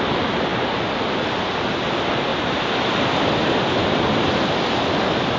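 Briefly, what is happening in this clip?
Small Baltic Sea waves breaking and washing onto a sandy, boulder-strewn shore: a steady surf wash with slight swells in loudness as waves come in.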